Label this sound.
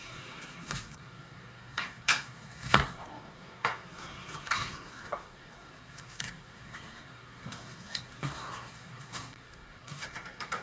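knife chopping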